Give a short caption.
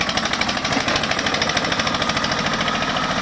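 Eicher diesel tractor engine running hard under a heavy load, with a loud, rapid, even exhaust beat.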